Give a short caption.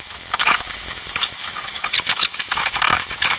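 Small hammer tapping thin sheet steel, shaping a segment for a fabricated exhaust collector: several runs of quick, light strikes with short pauses between them.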